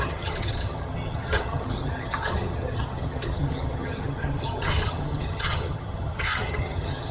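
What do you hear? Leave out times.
Hand ratchet clicking in short runs, with light metal tool clinks, as the air-cleaner mounting bolts are run in. A steady low hum lies underneath.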